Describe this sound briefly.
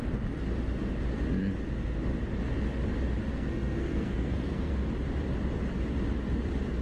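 Honda PCX 160 scooter's single-cylinder engine and belt drive running hard at highway speed, around 100 to 113 km/h, fitted with an aftermarket high-speed pulley set. The steady engine drone is mixed with a heavy, even rush of wind and road noise.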